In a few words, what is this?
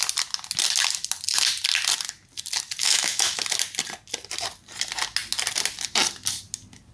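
booster pack wrapper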